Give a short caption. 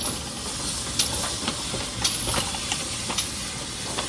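GWR 2800 class 2-8-0 steam locomotive 2807 and its tender rolling slowly past, with a steady hiss of steam.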